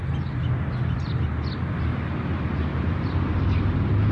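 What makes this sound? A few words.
vehicle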